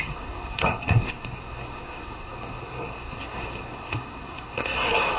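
Small handling noises as parts of a cordless impact driver are pressed into its plastic housing: a sharp click about half a second in, a few lighter clicks, then a short rustle near the end.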